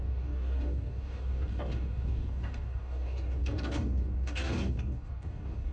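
Fishing boat's engine running with a steady low hum, with a louder rushing burst of noise about three and a half to four and a half seconds in.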